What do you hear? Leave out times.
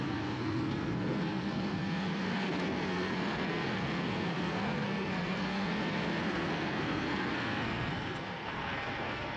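Diesel engine of a semi-truck pulling a lowboy trailer loaded with a bulldozer, heard from the load as the rig moves slowly: a steady low drone.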